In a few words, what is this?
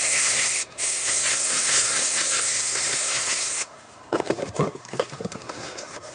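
aerosol spray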